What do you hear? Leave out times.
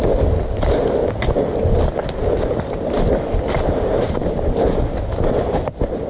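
Footsteps on a trail covered in fallen leaves, with a constant rumbling noise from the hand-held camera moving as its holder walks, and scattered sharp clicks.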